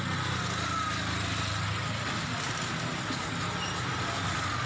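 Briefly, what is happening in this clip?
Steady street traffic noise: the engines of passing road vehicles running continuously as a low rumble.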